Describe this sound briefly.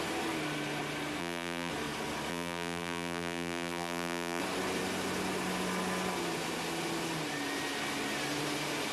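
Engine of a remotely piloted Piper Pawnee running steadily in flight, heard from inside the cockpit over constant wind and propeller rush. Its note steps up and down several times as the power changes.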